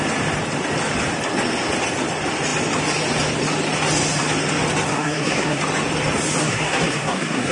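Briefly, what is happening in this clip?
Toilet paper production line running: the roll conveyor and film-wrapping packing machine give a steady mechanical noise with a low, even hum.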